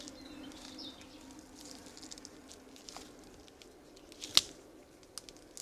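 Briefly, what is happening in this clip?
A young deer moving through grass and brush right beside the camera trap.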